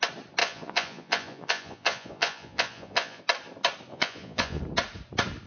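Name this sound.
hammer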